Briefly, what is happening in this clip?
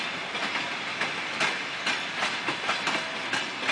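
Wheels of passenger coaches on an arriving train clattering over rail joints: a steady run of repeated clicks and knocks over the continuous rolling noise of the train passing.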